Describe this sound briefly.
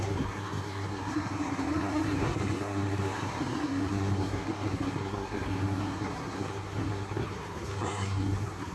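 Kubota DC60 combine harvester running steadily as it cuts and threshes rice, its diesel engine giving an even hum.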